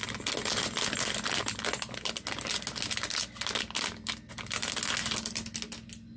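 A stack of photocards being flipped through by hand, a quick irregular run of light card-on-card clicks that stops near the end.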